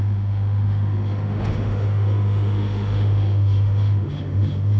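Engine running with a steady low hum, dipping briefly near the end. Over it, from about halfway in, comes a run of short high chirps, several a second.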